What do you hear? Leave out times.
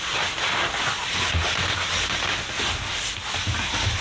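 Scrubbing a tile floor by hand.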